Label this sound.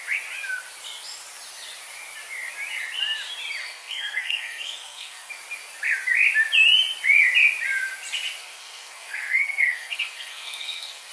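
bird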